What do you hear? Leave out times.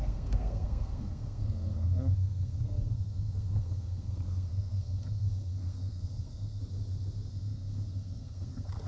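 Boat motor running steadily with a low rumble and hum as the aluminium boat moves along the river.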